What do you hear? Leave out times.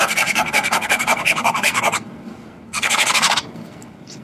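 Extra-fine JoWo #6 fountain pen nib scratching across notebook paper in fast looping and zigzag strokes.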